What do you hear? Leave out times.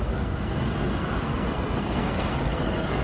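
R160A-1 subway train entering the station and braking to a stop: a steady rumble of wheels on rails, with high-pitched squealing tones as it slows.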